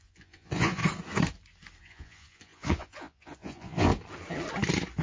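Box cutter slicing through packing tape and plastic wrap on a cardboard box, with several short tearing and crinkling sounds as the box is handled.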